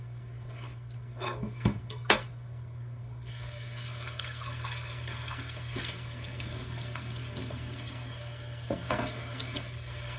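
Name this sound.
water tap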